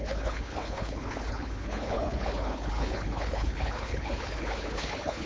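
Water splashing and trickling in a large container of salted water, over a steady low hum.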